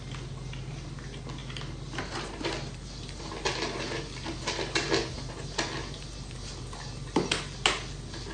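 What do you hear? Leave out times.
Cats and a kitten eating dry kibble from plastic bowls: faint, irregular crunching and clicking of chewing, with light knocks against the bowls, over a low steady hum.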